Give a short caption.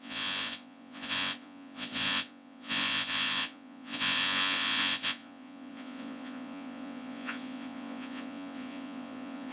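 MIG welder stitch-welding a car's inner fender rail.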